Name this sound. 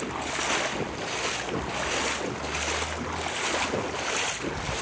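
wading footsteps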